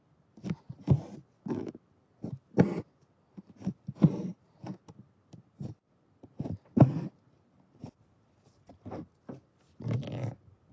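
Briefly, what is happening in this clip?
Embroidery thread being drawn through taut cloth with a needle.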